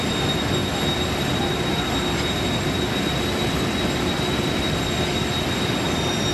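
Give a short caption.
Continuous loud noise of a steel rolling mill line fed by a billet induction heating furnace.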